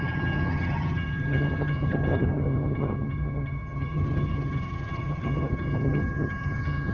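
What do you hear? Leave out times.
Railroad crossing warning bell ringing steadily, its several tones unbroken: the crossing is stuck activated with no train coming, a malfunction.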